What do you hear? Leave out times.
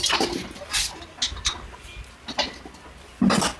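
Hand tools clinking and knocking against a Hyundai Starex automatic transmission case and the workbench during assembly: irregular sharp metallic taps.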